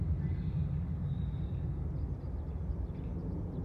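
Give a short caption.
Wind buffeting a handheld phone's microphone.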